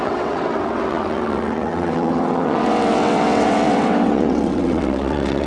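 Boeing Stearman biplane's radial engine and propeller passing close by in flight. The engine note drops in pitch as the plane goes past, loudest about three to four seconds in.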